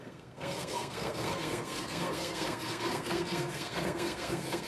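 Rapid, rhythmic scraping or rubbing, several quick strokes a second, starting about half a second in.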